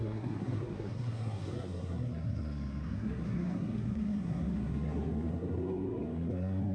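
BMW E36 sedan's engine revving as the car slides in a donut, its pitch climbing steadily over the last four seconds above a steady low drone.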